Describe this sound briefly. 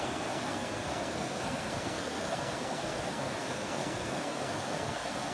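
Floodwater rushing down a swollen concrete drainage channel, a steady loud rush of white water.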